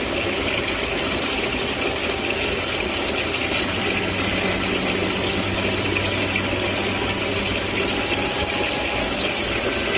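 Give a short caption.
Water running steadily over a rock-style patio fountain, a continuous splashing trickle.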